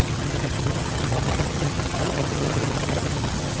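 A steady low rumble with a hiss over it, even throughout, with no separate knocks or tones.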